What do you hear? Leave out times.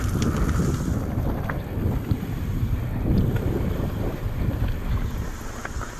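Wind buffeting the camera microphone and mountain-bike tyres rolling fast over a dirt trail, with scattered rattles and knocks from the bike over bumps.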